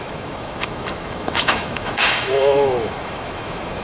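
A disc golf drive from the tee: a few light scuffs of the run-up, then one sharp whip-like snap as the disc is ripped from the hand about two seconds in, loudest of all. A short pitched sound, like a brief grunt or call, follows just after.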